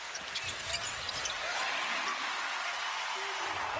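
Live NBA game sound in a packed arena: steady crowd noise over the ball and players' shoes on the hardwood court, with a man's voice shouting near the end.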